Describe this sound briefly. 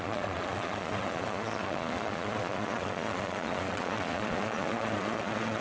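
Powerboat engine running steadily at speed, a low hum under the rush of water and wind on the microphone, growing slightly louder.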